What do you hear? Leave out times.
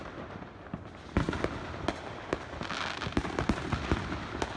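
Fireworks going off.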